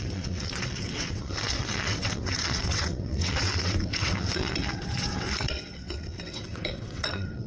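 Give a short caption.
Metal spoon and fork scraping and clinking against a ceramic plate while cutting into an omelette.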